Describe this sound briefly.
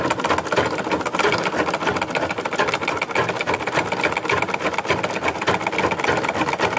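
Treadle-driven domestic sewing machine stitching through cloth.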